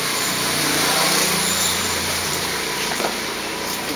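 A motor vehicle's engine passing nearby, swelling to its loudest about a second in and then slowly fading.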